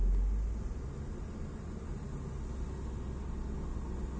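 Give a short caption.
Car interior noise while driving on a wet road.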